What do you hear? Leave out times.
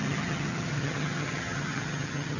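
Steady low rumble of a motor vehicle running, with no distinct events.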